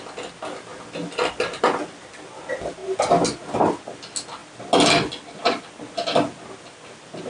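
Irregular small clicks and taps of a white plastic lampholder being handled and pressed against a ceiling electrical box as it is fitted, the sharpest a little past halfway.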